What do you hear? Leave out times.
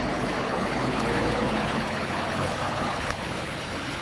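Steady city street traffic: cars and buses running on the road, with a low engine hum.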